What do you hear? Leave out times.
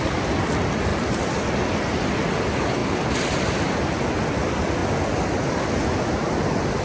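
Ocean surf breaking on a beach: a steady wash of noise, with no single wave crash standing out.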